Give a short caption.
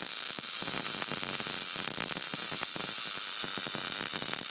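Electric welding arc laying a continuous bead on a steel bracket: a loud, steady crackling hiss.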